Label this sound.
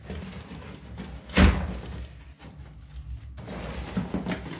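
drill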